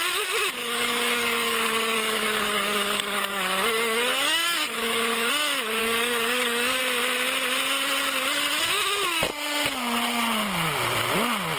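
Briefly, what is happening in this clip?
Traxxas Revo's small two-stroke nitro engine running, heard from on board the truck. Its pitch rises and falls with the throttle.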